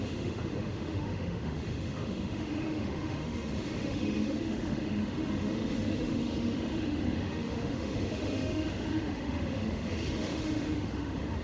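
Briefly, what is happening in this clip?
Norfolk Southern intermodal train's double-stack container well cars rolling steadily past, their wheels running on the rails with a continuous, even rumble.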